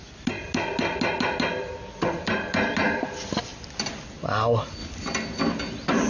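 Wire electric-fan guard clinking and rattling as hands shift and settle it over a hole in dirt, in runs of quick light metallic clicks. A short voice-like call cuts in about four seconds in.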